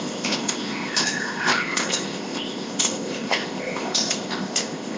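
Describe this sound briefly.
Scattered metallic clinks and taps with plastic wrapping crinkling as a new two-stroke motorcycle exhaust silencer is handled and pushed onto its expansion chamber.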